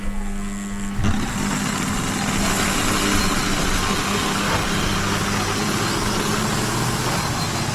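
OO gauge model diesel locomotives running along track: the steady whirr of their small electric motors and the rumble of wheels on rail over a low hum. About a second and a half in the sound widens into a fuller rushing whirr as the locomotives pass close by.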